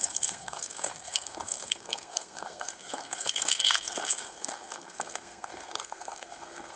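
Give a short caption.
A police officer's footsteps on a concrete sidewalk, heard through a body-worn camera, with clothing and duty gear rubbing and jingling against it in irregular clicks and rustles.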